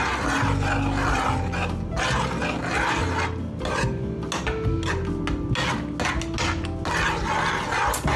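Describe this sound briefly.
A spoon stirring and scraping thick ground-meat tomato sauce around a large metal pot, in repeated rasping strokes with occasional sharp clicks against the pot.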